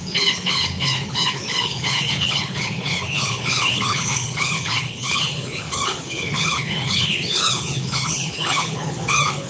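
Bird squawks and chirps, many short calls in quick succession, over a steady low hum.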